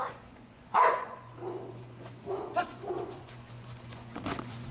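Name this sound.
dog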